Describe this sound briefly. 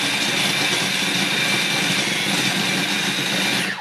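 Small electric food processor motor running steadily under load, its blade chopping banana and walnuts and almonds into a thick paste, with a faint high whine over the grinding.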